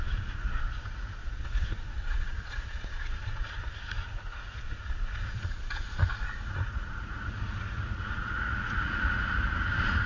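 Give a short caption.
Skis hissing through snow while wind rushes over the action camera's microphone, a steady low rumble with a hiss that swells several times.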